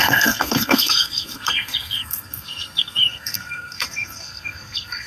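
Rustling and a quick run of sharp clicks close at the microphone for about a second and a half, a goat's muzzle nosing against the phone, then a few scattered faint clicks. Small birds chirp faintly in the background.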